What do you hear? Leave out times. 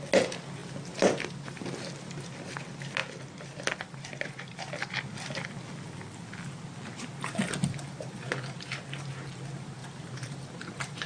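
Dogo Argentino chewing and biting into a whole raw fish: irregular sharp crunches and clicks of teeth.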